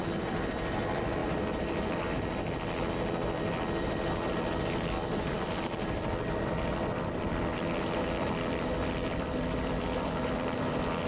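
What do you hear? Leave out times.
Helicopter engine and rotor running steadily and loudly, heard from inside the cabin as the helicopter lifts off.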